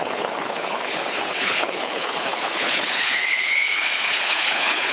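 Boeing 747-400 freighter's four jet engines running at high power as it rolls down the runway: a loud, steady rush with a whine that rises slightly in pitch about three seconds in.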